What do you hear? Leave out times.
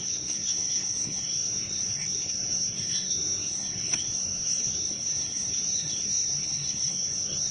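Insects chirring in one steady, unbroken high-pitched drone.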